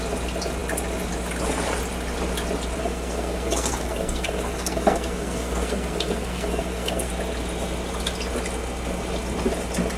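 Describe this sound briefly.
Aquarium water trickling and dripping steadily over a constant low hum, as from the tank's filter running, with small scattered drip and splash ticks.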